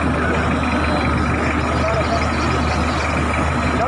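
Pickup truck engine running with a steady low hum.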